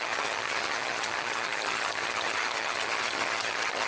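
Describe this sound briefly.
Concert audience applauding steadily: many hands clapping in a sustained ovation at the close of an orchestral performance.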